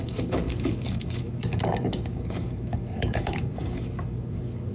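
Marble rocks clacking against each other and the plastic walls of a rock tumbler barrel as they are set into it, a few light knocks around two seconds in and again about three and a half seconds in.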